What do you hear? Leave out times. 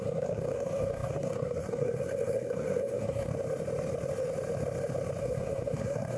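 Homebuilt propane-fuelled pressure jet engine of sheet metal and tubing with no moving parts, running with a loud, steady roar.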